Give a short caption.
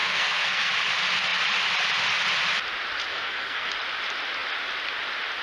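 Steady hiss of water, strongest in the upper-middle range, picked up by a trail camera's microphone.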